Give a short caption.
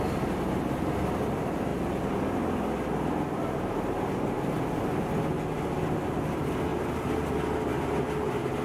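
Wood sawdust crusher running steadily, air and dust blowing through its outlet pipe and cyclone: a loud, even mechanical rushing noise with a low hum underneath.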